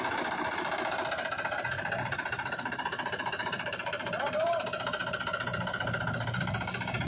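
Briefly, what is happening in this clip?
Mahindra 265 DI tractor's three-cylinder diesel engine running steadily at low speed.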